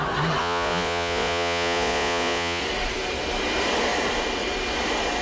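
Upright vacuum cleaner running steadily, a loud motor-and-airflow rush with a thin high whine over it.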